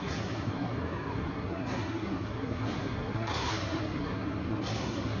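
Sheet-metal air-box panels scraping and rattling in short bursts as they are pushed and slid into place, the loudest about three and a half seconds in, over a steady low hum.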